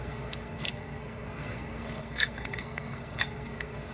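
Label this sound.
antenna handling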